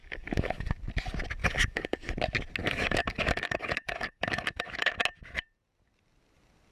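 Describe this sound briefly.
Loud, dense scraping, rustling and clicking right at the microphone of a dog-worn action camera, the sound of the camera and its mount rubbing and knocking against the dog's fur as the camera is jostled.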